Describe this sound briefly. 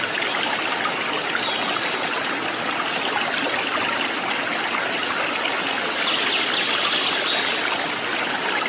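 Steady rush of flowing water, like a stream.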